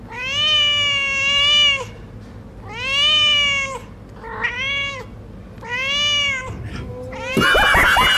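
Recorded cat meows played back: four long, drawn-out meows with short gaps between them, the third one shorter. About a second and a half before the end, a loud burst of a man laughing cuts in over them.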